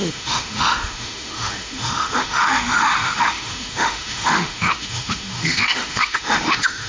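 Macaques giving short, harsh calls over and over in a squabble between monkeys, with a run of louder, sharper screeches near the end.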